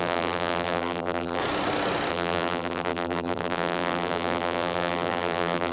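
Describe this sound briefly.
Yamato VC2790G cylinder-bed interlock-stitch sewing machine running steadily at speed, stitching a fabric tube.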